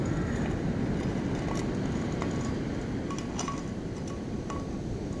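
Light chiming clinks scattered over a steady low rush of noise.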